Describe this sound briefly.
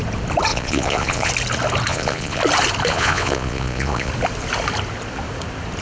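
Shallow river water sloshing, trickling and dripping as hands work in a landing net and release a chub, with irregular small splashes and gurgles over the steady noise of the flowing river.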